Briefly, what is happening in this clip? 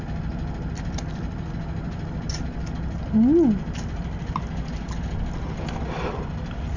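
Two people eating rice noodles in curry broth: slurping noodles, with scattered light clicks of chopsticks and spoons on ceramic bowls.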